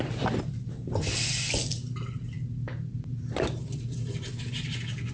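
Small objects handled at a counter: a few light clicks and taps, the sharpest about three and a half seconds in, and a brief hiss about a second in, over a steady low hum.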